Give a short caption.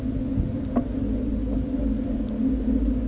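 Wind rumbling on a bicycle-mounted action camera's microphone while riding, under a steady low hum.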